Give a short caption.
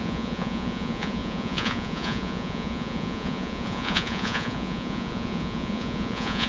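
Raw bratwursts being set by hand into a ceramic slow cooker crock: a few soft, scattered taps and knocks over a steady low hum.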